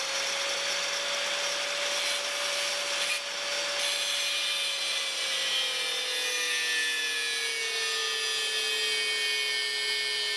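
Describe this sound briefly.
Angle grinder cutting at an angle into the steel inner bearing race left on a front wheel hub, to weaken the race so it can be knocked off.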